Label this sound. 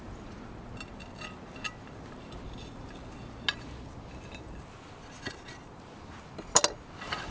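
dishes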